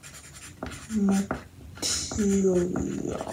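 Wooden pencil writing on paper, faint scratching strokes, with a girl's voice murmuring twice in the middle.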